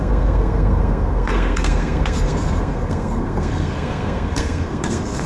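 Several scattered sharp taps and thuds of hands and feet striking the floor during cartwheel practice, over a steady low background rumble.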